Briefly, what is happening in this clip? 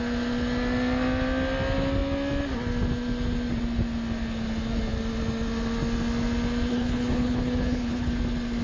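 Sport motorcycle engine heard from on board, over wind rush on the microphone.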